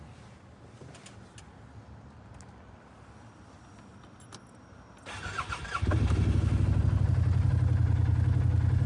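Arctic Cat Prowler 1000 side-by-side's 951 cc V-twin cranked over after a few faint clicks, catching after a short crank about five and a half seconds in, then idling loud and steady through its dual-tip exhaust.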